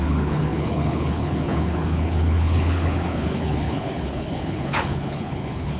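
A low, steady engine hum, with one sharp click about four and a half seconds in.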